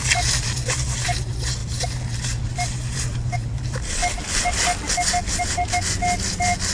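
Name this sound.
metal detector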